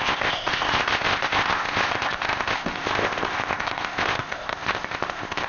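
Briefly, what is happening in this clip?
Beehive rocket barrage: hundreds of bottle rockets firing from a beehive fireworks rack in a loud, continuous crackle of overlapping bangs and whooshes.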